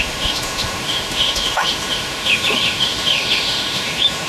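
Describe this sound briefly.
Forest birds chirping and trilling.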